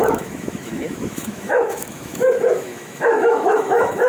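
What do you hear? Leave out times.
A dog barking in quick runs.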